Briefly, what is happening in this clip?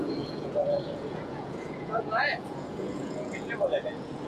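Street background: a steady hum of traffic with voices and a few bird calls.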